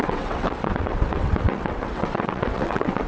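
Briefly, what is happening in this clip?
Aerial fireworks bursting.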